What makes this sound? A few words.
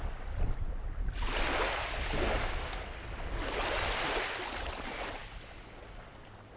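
sea waves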